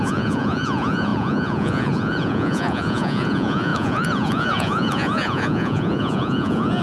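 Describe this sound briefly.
Emergency-vehicle siren sounding throughout, switching between a slow rising-and-falling wail and a fast repeating yelp, over low background noise.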